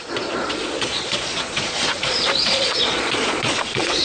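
Birds chirping faintly, with soft, irregular scratches and ticks of a wide paintbrush working Mod Podge over the resin drills of a diamond painting.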